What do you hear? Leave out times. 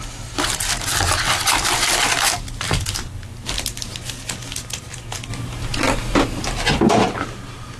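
Foil-wrapped trading card packs rustling and crinkling as they are handled and stacked.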